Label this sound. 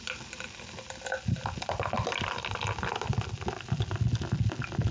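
pouring beer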